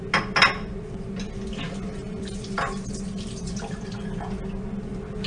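A small hydrogen-filled balloon ignited by a candle flame goes off with a sharp double crack near the start, the hydrogen combining explosively with oxygen. A few faint clicks follow over a steady low hum.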